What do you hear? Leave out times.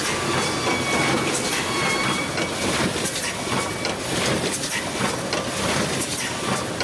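Fully automatic CNC three-colour screen printing machine running: a steady clatter of rapid clicks and a pneumatic hiss.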